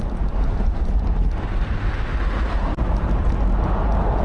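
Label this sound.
wind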